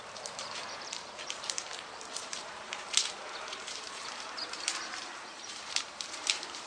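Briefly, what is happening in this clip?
Rainwater dripping and pattering: irregular light ticks over a faint steady hiss.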